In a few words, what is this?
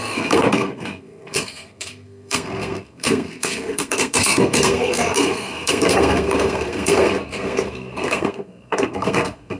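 spinning top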